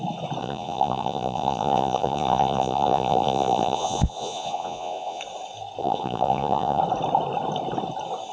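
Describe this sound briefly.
Scuba diver breathing through a regulator, heard underwater: a short hiss on each inhale.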